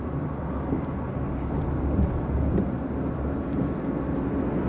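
Car interior road noise while driving: a steady low rumble of engine and tyres heard from inside the cabin.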